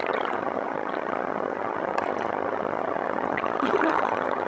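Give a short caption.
Canoe being paddled on a river.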